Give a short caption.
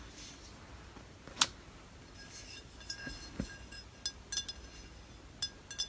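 Glass wine bottles in a wooden rack being tapped and clinked, faint.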